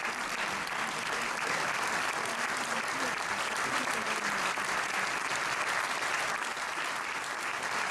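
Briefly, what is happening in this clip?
Theatre audience applauding, a dense, even clapping that holds steady, with a few voices mixed in.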